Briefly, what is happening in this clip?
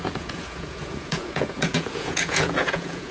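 Screwdriver backing screws out of the exit sign's housing: scattered small clicks and scrapes at irregular intervals.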